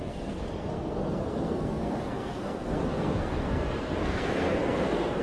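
Shallow surf washing in over wet sand, with wind on the microphone; a wave's wash swells up about four and a half seconds in.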